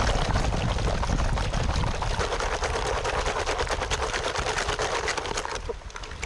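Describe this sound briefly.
Mud oysters swirled by hand with water in a plastic bucket to wash the mud off: shells clattering against each other and the bucket, with water sloshing, over wind rumbling on the microphone.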